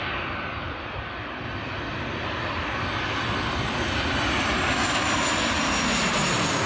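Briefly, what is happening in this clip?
Boeing 737 jet airliner on final approach, its two turbofan engines growing louder as it passes low overhead.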